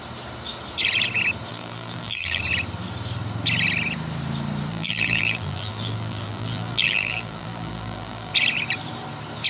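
Budgerigar chick giving short high begging chirps while taking formula from a feeding bottle, repeated about every second and a half, nine or so in all. A low hum lies underneath through the middle stretch.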